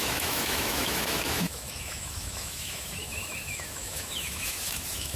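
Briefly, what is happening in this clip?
Steady rain falling on floodwater, with a few sharp drop clicks.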